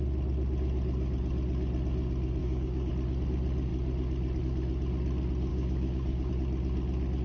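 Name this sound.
car engine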